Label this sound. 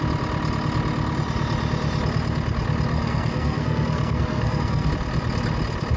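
skid steer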